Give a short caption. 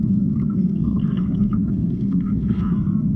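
Steady low rumble of river water heard by a camera submerged on the riverbed, muffled as sound is underwater. A few faint, soft gurgles come and go above it.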